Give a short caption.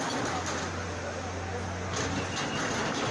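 A CAT hydraulic excavator's diesel engine running steadily while its bucket breaks up a concrete shop front. Masonry cracks and crumbles in several bursts over a crowd's chatter.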